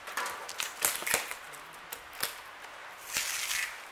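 Plastic packing straps and wrap being worked off a cardboard shipping box by hand: scattered clicks and rustling, with a short scraping hiss near the end as a strap slides along the cardboard.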